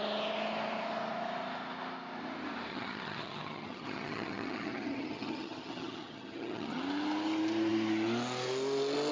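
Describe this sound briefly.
Several high-performance sports car engines revving and accelerating hard in turn.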